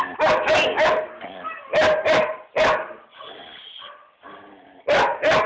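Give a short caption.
German shepherd "talking".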